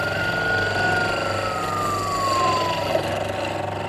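Wood lathe spinning a small round stick of wood and epoxy while a hand-held turning tool cuts it. A high whine slowly falls in pitch.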